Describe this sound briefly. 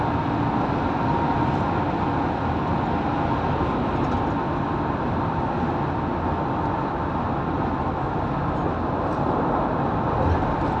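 Steady road and engine noise inside a car's cabin at highway speed.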